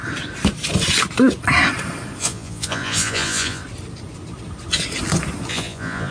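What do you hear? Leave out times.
Adhesive tape being pulled off its roll and laid along the edges of cardstock, with faint intermittent rustling, peeling and small clicks as the card is handled and pressed down.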